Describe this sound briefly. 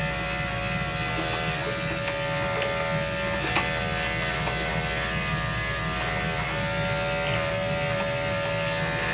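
Corded electric dog grooming clippers running with a steady buzz as they shave a shih tzu's coat.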